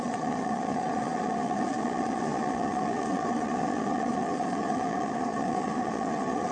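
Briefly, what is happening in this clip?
Waste-oil burner furnace running, fed with air and fuel oil: a steady rushing roar with a constant whine over it, unchanging throughout.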